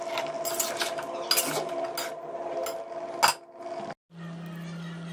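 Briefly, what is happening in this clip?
A metal slotted spatula scraping and knocking against a large metal cooking pot as chicken pieces are stirred and turned in ghee.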